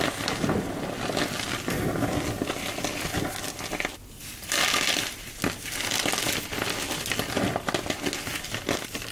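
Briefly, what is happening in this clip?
Hands squeezing and crushing soft, dry chunks of coloured chalk into powder: a continuous crumbling, crackling sizzle.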